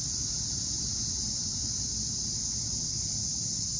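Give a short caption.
A steady, high-pitched drone from a loud chorus of insects, unbroken throughout.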